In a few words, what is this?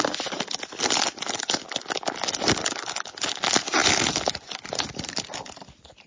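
packaging wrapper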